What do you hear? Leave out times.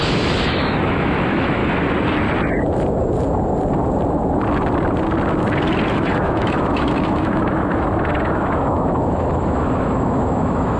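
Unlimited hydroplane's turbine engine running at racing speed, heard from onboard under heavy wind and water rush on the camera, with a thin high whine that wavers in pitch.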